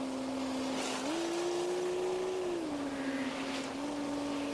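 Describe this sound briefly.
Rail snowplow's engine running under load.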